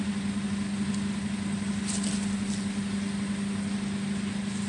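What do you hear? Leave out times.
A steady low engine-like hum, like a motor idling, with faint rustling in the brush.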